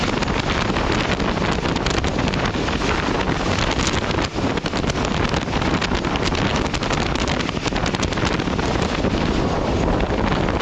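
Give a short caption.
Steady, heavy wind buffeting on the microphone, held out of the window of a moving passenger train, over the train's continuous running noise.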